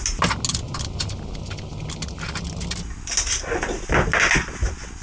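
Small metal hand tools clinking on a workbench and a cordless drill being handled, a run of sharp clicks and knocks, the loudest cluster about four seconds in.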